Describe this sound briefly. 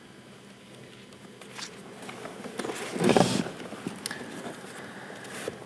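Soft rustling and small handling noises of a paperback book's pages being leafed through.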